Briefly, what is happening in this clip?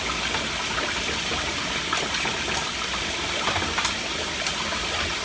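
Kitchen faucet running steadily into a sink while plastic juicer parts are rinsed, with a few light clicks and knocks of the parts.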